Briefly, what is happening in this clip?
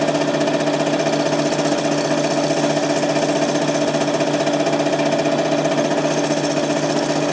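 Super 8 film projector running steadily, its motor and film mechanism making a constant mechanical whirr with a few steady tones.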